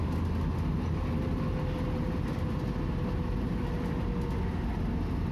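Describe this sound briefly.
Bus in motion heard from inside the cabin: steady engine and road rumble with a faint whine that drifts slightly up and down in pitch.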